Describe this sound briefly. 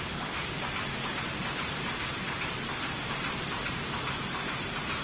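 A 1050 high-speed UV varnish coating machine running at production speed, feeding printed sheets through. It makes a loud, steady mechanical clatter over a constant hum.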